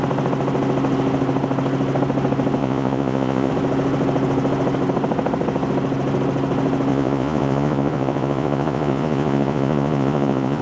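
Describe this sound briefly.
Helicopter engine and rotor noise heard from inside the cockpit: a steady, loud drone with a strong low hum.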